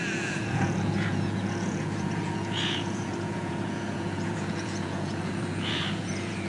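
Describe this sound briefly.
Waterfront ambience: a steady mechanical hum with scattered bird calls.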